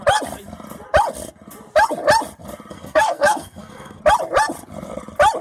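An American Bully barking on guard: about ten short, loud barks, mostly in quick pairs, roughly one pair a second.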